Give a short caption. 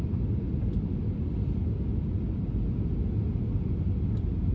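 Steady jet airliner cabin noise heard from a window seat over the wing: an even, low rumble of engines and rushing air during the descent toward landing.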